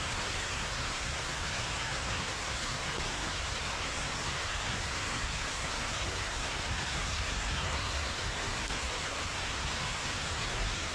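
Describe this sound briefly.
Steady summer rain falling on tall grass and wildflowers: an even hiss, with occasional sharp ticks scattered through it.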